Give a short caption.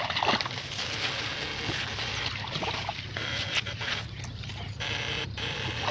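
Ditch water sloshing and splashing in irregular bursts as a wader moves through it with fish-shocker poles. Underneath runs a steady low hum, the buzz of the backpack platina-type fish shocker.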